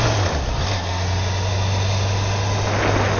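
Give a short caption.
Honda CB650R's inline-four engine pulling away.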